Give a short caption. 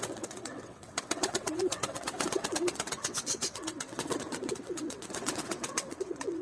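Domestic tumbler pigeons cooing.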